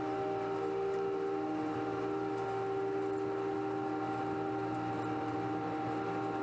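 Riding lawn mower running steadily while mowing: a constant engine hum with a few held tones on top.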